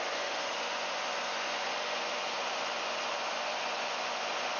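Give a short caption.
Kohler 80 kW standby diesel generator set running steadily at constant speed, its John Deere 4045 four-cylinder turbocharged diesel engine heard with the enclosure panels open.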